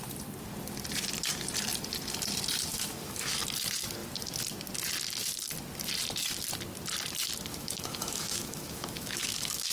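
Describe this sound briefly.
Hands scooping, squeezing and packing a crumbly veggie-burger mixture of meatless ground and breadcrumbs in a ceramic bowl: irregular crunching, crackly squishes.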